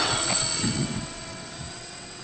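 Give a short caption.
Brushless electric outrunner motor (FMS 3015 KV1700) and propeller of an 800 mm T-28 Trojan RC plane whining in flight.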